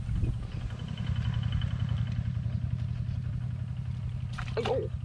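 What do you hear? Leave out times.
A steady low rumble that carries on unchanged.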